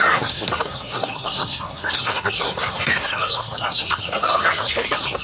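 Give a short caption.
A feeding flock of chickens clucking steadily, with chicks peeping and many quick ticks among the calls.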